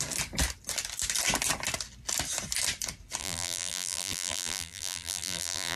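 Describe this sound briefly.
Foil wrapper of an Upper Deck Series One hockey card pack crinkling and tearing as it is peeled open and the cards are pulled out, in quick irregular crackles.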